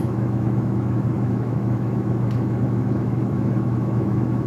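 Steady low machine hum with a faint thin tone above it, typical of cooling fans running while the external SSD is under a read benchmark.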